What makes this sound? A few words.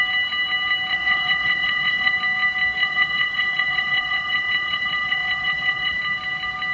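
crossing bell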